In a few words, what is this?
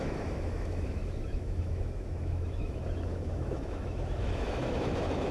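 ocean waves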